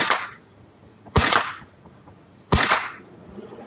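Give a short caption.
Wolverine MTW HPA airsoft rifle fired semi-automatically.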